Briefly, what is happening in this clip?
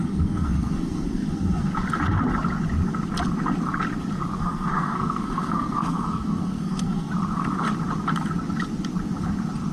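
Small outrigger boat on the sea: steady water noise around the hull.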